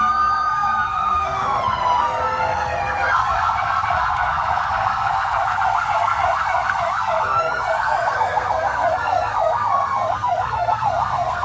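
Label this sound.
police siren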